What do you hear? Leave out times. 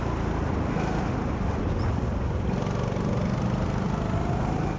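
Go-kart's small engine running hard, its pitch climbing again and again as the kart accelerates out of each corner and falling back between.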